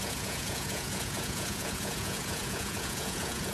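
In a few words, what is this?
aircraft engine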